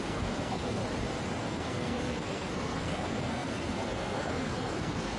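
Heavy rain falling together with muddy floodwater rushing over the ground, making a steady, even rushing noise.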